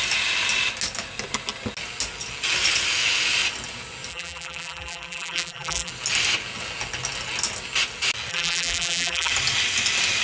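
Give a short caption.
Motor-driven plastic K'NEX ball machine running: gears and lift mechanism clicking and rattling like a ratchet.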